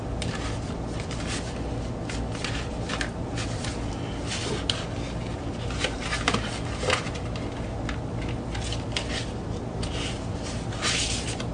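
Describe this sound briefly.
Paper and card packaging being handled: a run of small rustles, scrapes and crackles.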